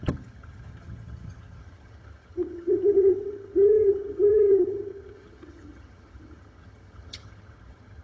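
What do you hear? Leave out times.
An owl hooting: a short run of about four low hoots, the loudest sound here.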